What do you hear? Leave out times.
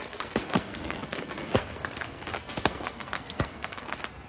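Fireworks display: aerial shells bursting in a rapid, irregular series of bangs over continuous crackling.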